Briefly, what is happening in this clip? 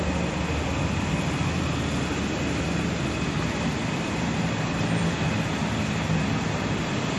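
Car engines running and revving inside an enclosed underground roadway, a steady rumble with changing rev pitches.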